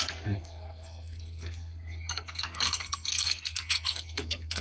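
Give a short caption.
Motorcycle drive chain clinking and rattling as its links are worked by hand onto the steel rear sprocket. It comes as irregular runs of sharp metallic clicks.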